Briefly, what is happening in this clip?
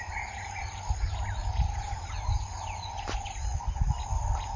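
Bush ambience: many small birds chirping over a steady, pulsing trill.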